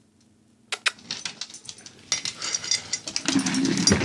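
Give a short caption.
Dry kibble poured from a paper bag into an enamelled metal dog bowl, rattling and making the bowl ring. After a short pause a pug eats fast from the bowl.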